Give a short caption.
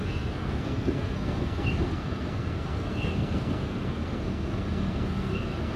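New York City subway train running along the Rockaway line, heard from inside the car.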